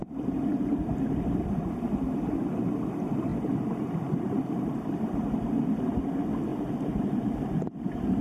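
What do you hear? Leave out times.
Steady rushing of a mountain stream tumbling over rocks, a deep, even churning that briefly cuts out several times.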